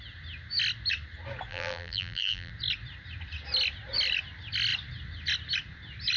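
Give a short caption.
Young Bangkok chicken chicks, 24 days old, peeping: short high calls in quick, irregular runs.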